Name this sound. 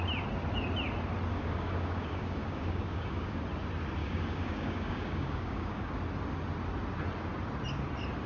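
songbird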